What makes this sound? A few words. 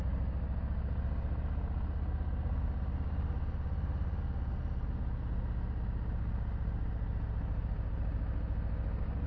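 motorcycle engine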